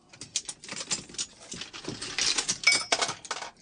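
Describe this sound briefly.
Brass 9mm cases and cartridges clinking and rattling as a progressive reloading press is worked: a rapid, irregular run of sharp metallic clinks.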